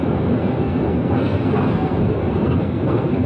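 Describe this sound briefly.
A passenger train running over a steel truss bridge, recorded from an open carriage door: a loud, steady rumble of wheels on rails with frequent short clanks.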